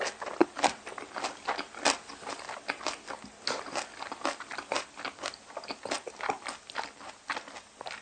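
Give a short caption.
Close-miked chewing of a mouthful of boiled pork (bossam) and napa cabbage kimchi: crunching and biting in quick, irregular clicks that go on throughout.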